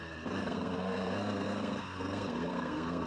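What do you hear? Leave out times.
Honda CR125 two-stroke dirt bike engine being ridden off-road, its pitch rising and falling constantly as the throttle is opened and closed, with a few brief drops where the throttle is shut.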